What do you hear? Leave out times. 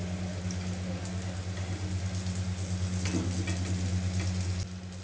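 Oil sizzling and crackling in a kadhai as skewered pasta snacks deep-fry, with a few sharp taps of a metal spatula against the pan. A steady low hum runs underneath and is the loudest sound.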